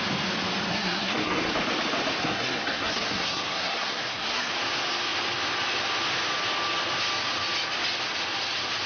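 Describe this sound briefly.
Paris métro train running fast through a tunnel: a continuous loud rush of rail and air noise.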